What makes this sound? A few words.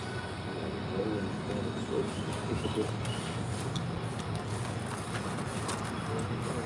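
ATV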